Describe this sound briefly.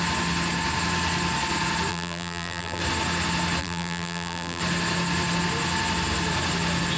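Steady hum and background noise picked up through the microphones of a hall sound system during a pause in recitation, with no voice.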